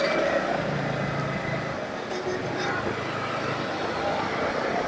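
Yamaha MT-15 V2's 155 cc single-cylinder engine running as the bike slows and is shifted down from fifth to fourth, with steady wind and road noise.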